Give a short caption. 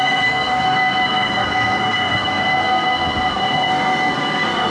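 Dutch level-crossing warning bells ringing steadily as the crossing closes and the barriers lower.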